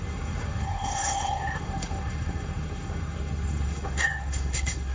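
Steady low engine hum from the crane lifting a long insulator string, with scattered sharp clinks as the glass insulator discs knock against one another.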